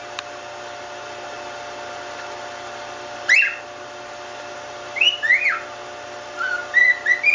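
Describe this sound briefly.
Cockatiel whistling: quick strings of short rising and falling notes, the same phrase repeated several times with pauses between.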